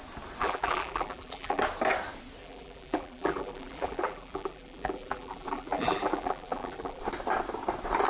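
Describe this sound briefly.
Handling noises from fitting a pressure kit onto a plastic fermenter lid.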